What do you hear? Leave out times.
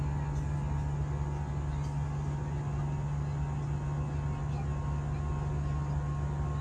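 Steady cabin drone of an Airbus A320 in flight, heard from a window seat: engine and airflow noise as one even, low sound with a faint steady whine above it.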